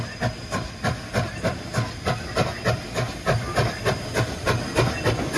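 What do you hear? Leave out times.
East Broad Top 2-8-2 No. 16 steam locomotive working under steam: a regular exhaust chuff that quickens and grows louder as the engine gets moving.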